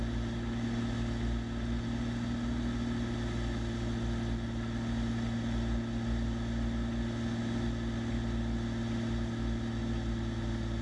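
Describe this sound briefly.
Cessna TU-206D's turbocharged six-cylinder piston engine and propeller running steadily in flight: an even, unbroken drone with a constant low hum.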